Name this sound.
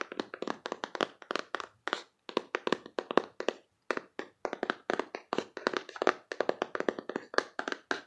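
tapping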